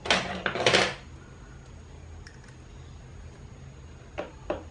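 Small metal screws and parts of a camera lens being handled: a brief metallic rattle about half a second in, then a few light clicks near the end.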